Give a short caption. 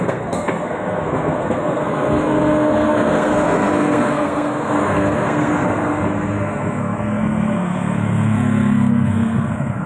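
Passenger coaches of a KAI local train rolling past at close range, wheels clacking over the rail joints under a steady rumble.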